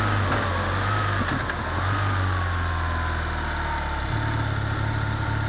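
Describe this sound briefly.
BMW R 1200 GS boxer-twin engine running as the motorcycle climbs a twisty mountain road, its pitch rising and falling as the rider gets on and off the throttle through the bends.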